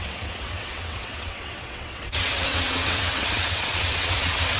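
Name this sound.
knife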